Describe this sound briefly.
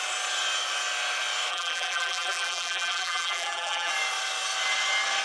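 Handheld circular saw running steadily under load as its blade cuts through a thick timber beam, with an even motor whine.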